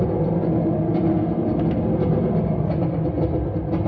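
Live electric guitars playing a loud, dense, sustained low drone.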